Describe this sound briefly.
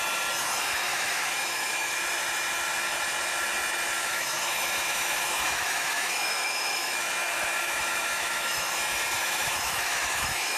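Hand-held hair dryer running steadily, blowing air across wet alcohol ink to push and dry it, with a faint motor whine under the rush of air.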